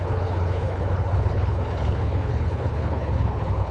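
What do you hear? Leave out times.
Heavy diesel earthmoving machine running steadily with a deep low hum.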